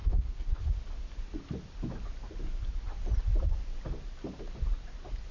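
Water lapping and slapping against the hull of a bass boat: irregular splashy ticks with low thumps, a few louder thumps near the start and about three seconds in.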